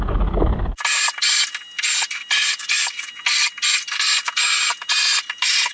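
A low rumble for about a second. Then a cordless drill runs in a quick series of short bursts, about a dozen in five seconds, with a steady motor whine in each burst, as it drives screws into a plywood hull.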